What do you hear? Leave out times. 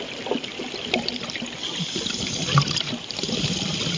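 Scuba diver breathing underwater through a regulator.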